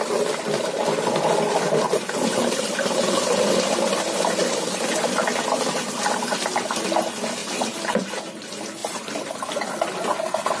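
Green liquid pouring out of two upturned glass bottles through plastic funnels into plastic jerrycans, splashing and glugging; one bottle is swirled so it drains in a vortex, the quick-pour trick for bottled petrol. A single knock about seven and a half seconds in.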